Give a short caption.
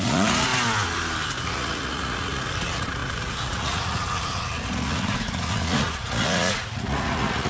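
Several off-road dirt bikes racing past, their engines revving up and down as the riders work the throttle.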